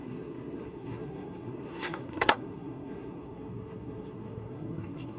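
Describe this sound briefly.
Steady background hum with a few sharp clicks and taps as sauce and oil bottles and a spice jar are handled over a stainless steel bowl of meat.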